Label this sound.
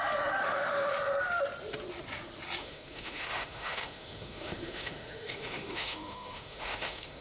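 rooster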